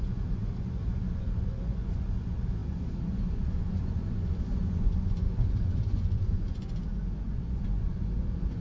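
Steady low rumble of a road vehicle in motion, with a low engine hum.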